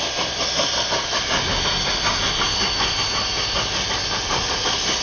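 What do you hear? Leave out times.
Steady hiss of steam in the cab of a narrow-gauge steam locomotive, with a thin, steady high-pitched tone above it.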